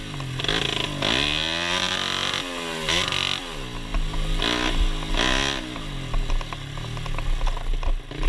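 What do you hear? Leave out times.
Yamaha Jupiter single-cylinder four-stroke engine of a trail bike being ridden, its exhaust note rising and falling again and again as the throttle is opened and closed.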